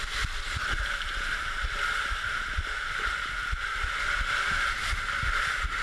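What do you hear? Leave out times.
Water rushing and sloshing around a rider sliding down an enclosed water-slide tube, heard close up.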